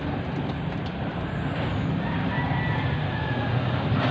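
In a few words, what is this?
traffic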